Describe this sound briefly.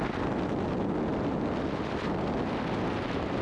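Loud, steady rush of wind buffeting the microphone of a camera in fast flight under a miniwing.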